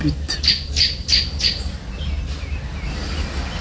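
A bird chirping: about five short, high chirps in quick succession, roughly three a second, then fainter ones, over a low steady hum.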